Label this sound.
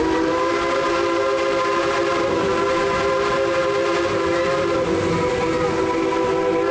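steam whistle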